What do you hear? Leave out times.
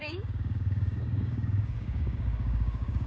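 Motorcycle riding along, a steady low engine rumble mixed with wind on the microphone.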